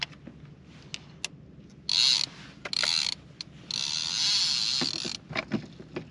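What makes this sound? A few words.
fishing reel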